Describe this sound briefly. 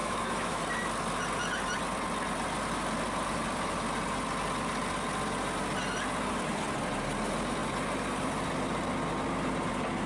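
Komatsu crawler bulldozer's diesel engine running steadily at close range.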